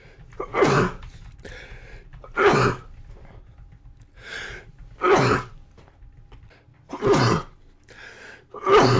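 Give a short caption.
A person coughing.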